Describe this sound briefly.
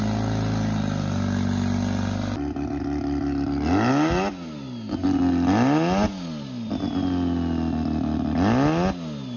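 Turbocharged rotary engine of a rotary-swapped Suzuki Sidekick running, revved in frequent short blips.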